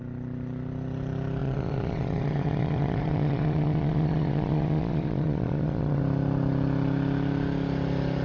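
Small tracked snowcat's engine running steadily as it drives through deep snow, fading in over the first couple of seconds, its pitch dipping slightly midway and then rising again.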